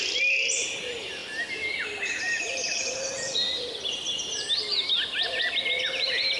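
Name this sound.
birds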